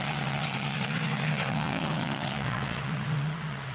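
Engine of a passing vehicle droning steadily, growing louder to a peak about one and a half seconds in, then dropping slightly in pitch as it moves away.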